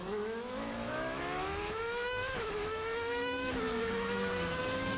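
Car engine accelerating hard through the gears: its pitch climbs, drops sharply at an upshift about two and a half seconds in, climbs again, and drops at a second shift a little over a second later before rising once more.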